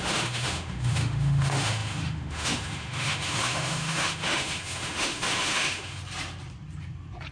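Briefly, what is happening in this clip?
Clear plastic packaging crinkling and rustling as a dress is worked out of its polythene bag.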